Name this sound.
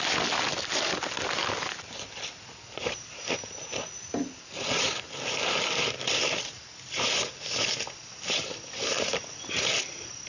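knocks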